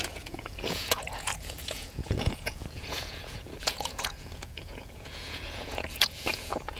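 A person chewing crunchy food close to the microphone: irregular crunches and wet mouth clicks, with a sharper cluster of crunches near the end.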